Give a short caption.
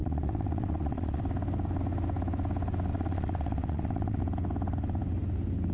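Robinson R22 helicopter in flight: its piston engine and rotors make a loud, steady drone with a strong low hum. A higher tone in the drone fades in and out a few times.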